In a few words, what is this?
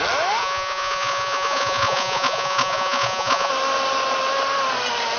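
chainsaw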